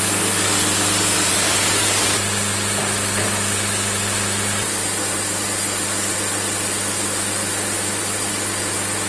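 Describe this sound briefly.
Wood-Mizer portable bandsaw mill running steadily, its band blade sawing through a juniper log. The sound steps abruptly louder or quieter several times.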